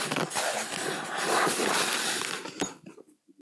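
Camera handling noise: the camera rustling and scraping against soft material while being moved, then a single sharp knock about two and a half seconds in, after which it falls quiet.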